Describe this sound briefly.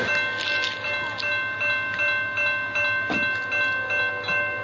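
Diesel locomotive horn sounding a chord of several notes in long and short blasts over the low rumble of the passing train.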